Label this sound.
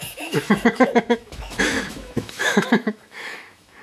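laughter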